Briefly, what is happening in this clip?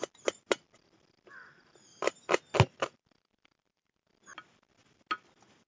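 Kitchen knife chopping onions on a steel plate: many sharp, irregular taps as the blade strikes the metal.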